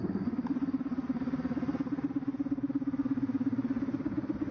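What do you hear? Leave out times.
Kite hummer (sendaren) on a pegon kite, droning in the wind.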